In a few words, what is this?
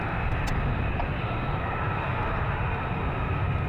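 jet engine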